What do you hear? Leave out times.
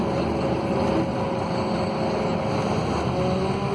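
Scania DC09 five-cylinder diesel engine of a Scania K280UB city bus running steadily while the bus drives. It is heard from inside the passenger cabin, with road rumble and a steady whine.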